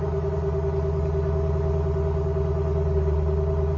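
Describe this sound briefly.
Lexus LC500's 5.0-litre V8 through an ARMYTRIX decat valvetronic exhaust, idling steadily.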